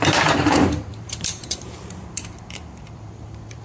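Metal hand tools clattering as a pair of slip-joint pliers is picked up off the workbench, then a few scattered light metallic clicks.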